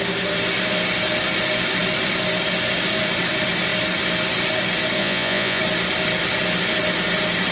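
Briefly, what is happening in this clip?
Mytee portable carpet extractor running with its vacuum motors pulling suction through a rotary extraction head worked over wet carpet. It is a steady, loud rush of air with several hum tones.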